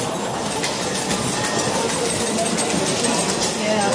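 Busy casino floor ambience: a steady murmur of many voices mixed with frequent small clicks and clatter.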